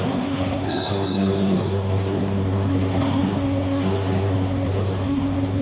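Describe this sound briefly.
Machinery of a wood sawdust block production line running steadily: an even mechanical noise with a low hum and a fainter steady whine above it.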